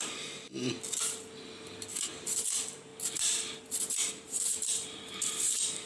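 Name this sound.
onion skin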